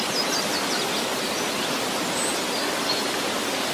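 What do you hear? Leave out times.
Steady rushing hiss, like running water or wind, with a few faint high chirps like distant birds.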